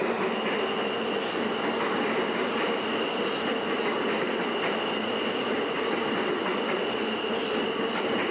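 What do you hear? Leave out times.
An R160 New York City subway train runs through the station on the express track without stopping: a loud, continuous rumble of wheels on rail, with sharp high squeaks and clicks.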